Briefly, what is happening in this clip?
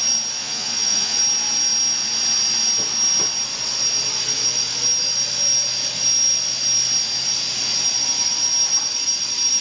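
Steady, loud machine drone with a constant high-pitched whine, from the powered-up CNC horizontal machining center and the shop equipment around it.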